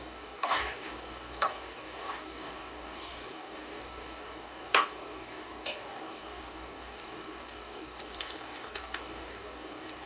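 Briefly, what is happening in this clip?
Ladle scraping and knocking against a metal pot as ground beef is scooped out and dropped onto mashed potato.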